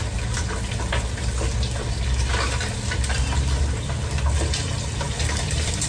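Fish frying in hot oil in a deep pot, the oil sizzling with scattered crackles and pops, over a steady low rumble.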